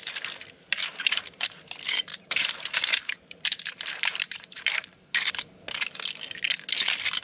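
Metal tongs tossing linguine with cockles and crab pieces in a stainless steel frying pan: quick, irregular clinks and scrapes of the tongs against the pan and the shells.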